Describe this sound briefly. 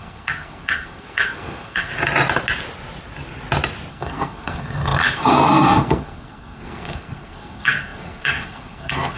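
A metal knife cutting through a baked banana cake, its blade scraping and tapping against the plate in short, irregular strokes.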